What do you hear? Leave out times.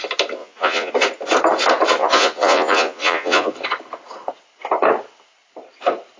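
Metal hood lift support bracket and its bolt being handled and fitted against the underside of a car hood: clusters of clicks, rattles and scrapes.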